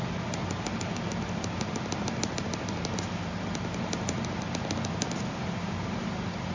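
Drawing pencil making quick, short strokes on paper: runs of faint, light ticks, many a second, broken by short pauses, over a steady low hum.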